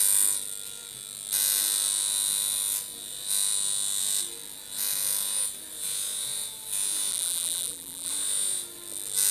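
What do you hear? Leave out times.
Darsonval high-frequency electrotherapy device at full power, its glass comb electrode drawn through the hair: a high-pitched electric buzz from the discharge into the scalp.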